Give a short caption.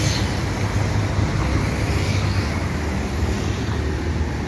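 A steady low rumble like a motor vehicle's engine running, with an even background noise.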